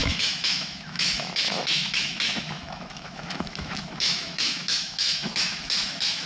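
Footsteps crunching on a dry path at a brisk walk, about two to three steps a second, with a short pause partway through.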